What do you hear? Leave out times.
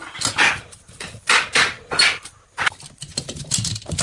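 Steel bar clamps being slid into place and screwed tight on a wooden glue-up.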